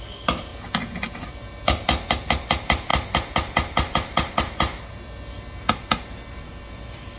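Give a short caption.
A spatula stirring strawberries and sugar in a metal saucepan, knocking against the pot: a few single knocks.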